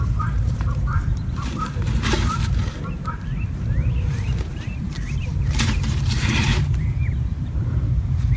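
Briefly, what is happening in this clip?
Farm poultry calling in the background, with many short, repeated calls. Under them run a steady high-pitched hum and a low wind rumble.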